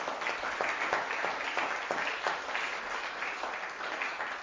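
Audience applauding, many people clapping together.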